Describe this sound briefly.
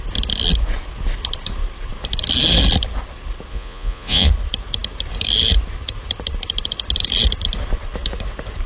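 Metal fishing pincers bouncing against a GoPro's plastic case as the angler moves: irregular clicks and knocks.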